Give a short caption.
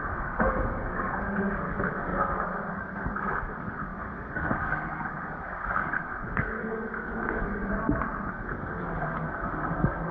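Water sloshing and gurgling steadily around swimmers floating down an underground cave river, with a few small sharp knocks.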